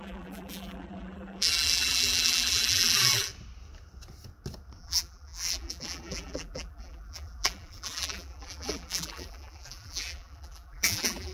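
A handheld power tool, like a cordless drill or screwdriver, runs in one loud burst of about two seconds, its pitch dropping slightly as it stops. Then come scattered clicks and knocks of trim parts being handled and fitted in a truck cab's interior.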